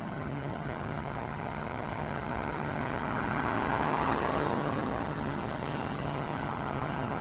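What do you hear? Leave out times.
PCC streetcar running on street track amid city traffic.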